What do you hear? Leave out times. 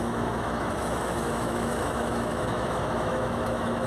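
Commuter electric train running, heard from inside the carriage: a steady rumble with a faint hum.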